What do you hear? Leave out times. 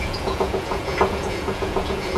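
Scattered light clicks and knocks of small metal-cased DC motors and a plastic gear housing being handled, over a steady hum.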